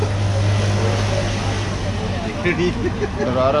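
A steady low hum runs through the first two and a half seconds. Voices talk over it in the second half.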